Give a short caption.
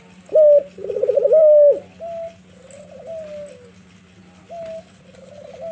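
A domestic ringneck (Barbary) dove, the Indonesian puter, cooing.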